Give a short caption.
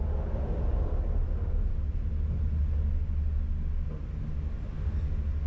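Steady low rumble of gondola station machinery, heard from inside a cabin as it is carried slowly through the terminal.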